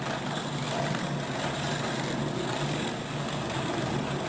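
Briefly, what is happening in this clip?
Mainca CM-41 bowl cutter running steadily, its knives chopping meat paste in the turning bowl.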